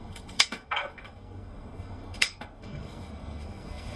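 A few sharp clinks and knocks, with a brief rustle, as flower stems and a glass vase are handled at a kitchen sink. There are three distinct knocks, the loudest about half a second in and another about two and a half seconds in.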